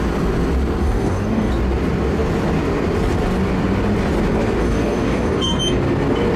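Tosaden streetcar running, heard from inside the car: a steady low rumble with a faint motor hum. Two short high beeps sound close together about five and a half seconds in.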